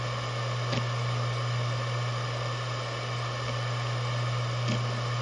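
Maxtor DiamondMax 17 7200 RPM hard drive spinning with a steady buzzing hum, which is normal for this model. Two faint ticks from the drive's heads come about half a second in and near the end.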